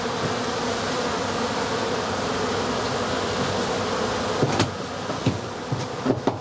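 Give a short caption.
Honeybees buzzing in a steady drone around freshly extracted honey.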